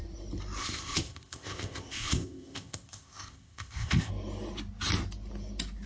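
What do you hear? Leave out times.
Cassava (tapioca) root being drawn over the blade of a handheld vegetable slicer, a run of short rasping strokes as thin chip slices are shaved off.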